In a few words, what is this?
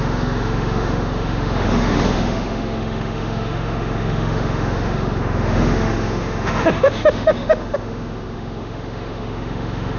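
riding mower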